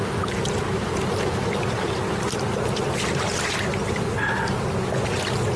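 Kayak paddle strokes: the blades dipping into and lifting out of river water, with irregular small splashes and drips over a steady wash of wind and water noise.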